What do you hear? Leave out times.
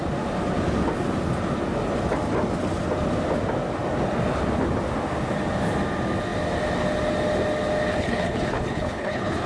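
Interior running noise of a Greater Anglia Class 317 electric multiple unit heard from inside the passenger saloon: a steady rumble of wheels on track with a steady hum of several tones on top.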